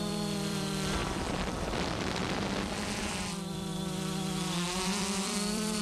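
Multirotor camera drone's motors and propellers humming steadily while it hovers, the pitch shifting slightly. About half a second in, a loud rush of noise covers the hum for roughly two seconds.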